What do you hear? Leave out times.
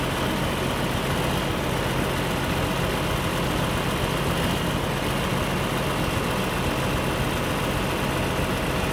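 John Deere 9320 tractor's diesel engine idling steadily, with a faint high whine above it.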